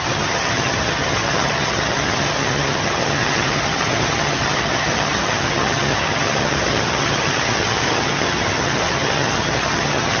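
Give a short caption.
Muddy flash-flood water rushing and churning down a river channel, one steady, unbroken rush of water noise.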